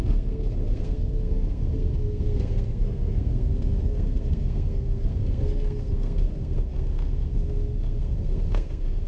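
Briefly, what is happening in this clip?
Cabin noise of a Boeing 767-300ER landing, heard at a window over the wing: a loud, steady rumble of engines and airflow.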